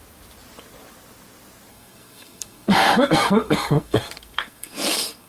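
A person coughing several times in quick succession about halfway through, followed by a short, noisy intake of breath.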